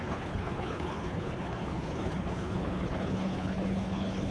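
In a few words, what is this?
ambulance engine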